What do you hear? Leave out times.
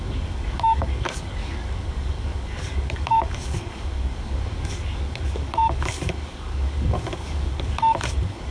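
Nokia 2300 keypad beeping and clicking as its keys are pressed to scroll through menu items.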